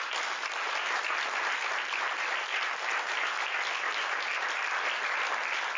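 Audience applauding: loud, steady clapping from many hands.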